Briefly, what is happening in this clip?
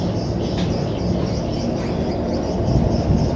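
Outdoor ambience of birds chirping now and then over a steady high-pitched drone and a low rumble.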